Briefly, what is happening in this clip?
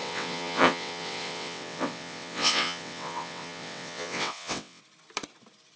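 Scattered knocks and clicks of wooden chair parts being handled and set in place.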